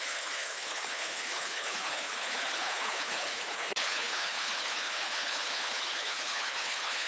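Steady rush of small breaking waves and whitewash close to the microphone, with a brief gap about four seconds in.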